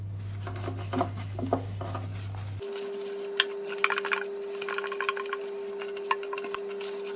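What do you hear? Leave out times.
Metal loaf pan being handled on the worktop: rubbing as a paper towel greases its inside, with small clicks.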